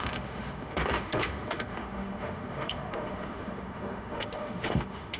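Clunks and clicks of a van's rear seats being handled and folded flat: a loud clunk about a second in, a couple of smaller knocks just after, and another knock near the end.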